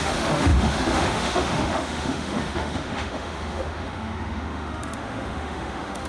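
Heavy mining machinery: a Caterpillar wheel loader tipping rock into the steel bed of a Caterpillar haul truck, a loud crashing pour that is loudest about half a second in. It then settles into a steady din over the deep running of the diesel engines.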